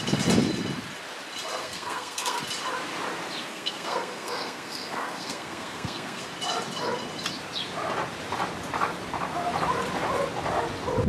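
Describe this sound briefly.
Leaves and twigs of an elm bonsai rustling and crackling as its branches are handled and moved.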